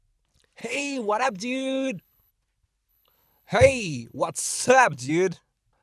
Speech > Solo speech
Surfer dude - kit - Greetings kit
Subject : Recording my friend going by OMAT in his van, for a Surfer like voice pack. Date YMD : 2025 August 06 Location : At “Vue de tout Albi” in a van, Albi 81000 Tarn Occitanie France. Shure SM57 with a A2WS windshield. Weather : Sunny and hot, a little windy. Processing : Trimmed, some gain adjustment, tried not to mess too much with it recording to recording. Done in Audacity. Some fade in/out if a one-shot. Notes : Tips : Script : "Yo!" "Heyyy, what’s up, dude?" "Sup, bro?" "WHAT’s up duude?" "Ayy, long time no vibe!" "Later, man." "Catch ya on the flip tide." "Peace, dude." "Oh my god duuude it’s been so long, I missed you bro."
2025, 20s, A2WS, Adult, August, Cardioid, Dude, English-language, France, FR-AV2, greetings, hello, hi, In-vehicle, kit, Male, mid-20s, Mono, pack, RAW, Single-mic-mono, SM57, Surfer, Tascam, VA, Voice-acting